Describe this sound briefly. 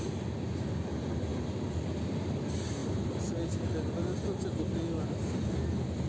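Freight train of gondola cars rolling past, a loud steady rumble of steel wheels on rail.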